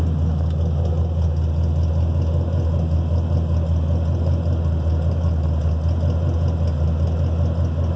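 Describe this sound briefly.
Square-body Chevrolet dually pickup's engine idling steadily, heard close to the truck.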